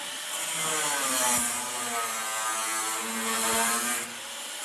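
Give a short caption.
Angle grinder with a thin cut-off wheel cutting sheet steel. The motor's whine sags in pitch each time the wheel bites into the metal and climbs back between passes, over a harsh grinding hiss.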